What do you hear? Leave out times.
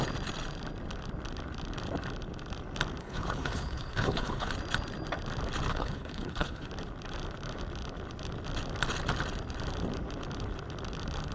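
Bicycle rolling over a rutted dirt track.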